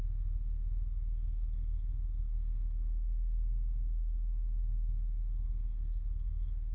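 A parked 2010 Pierce Arrow XT fire engine's diesel engine running with a steady low rumble, heard from inside the cab.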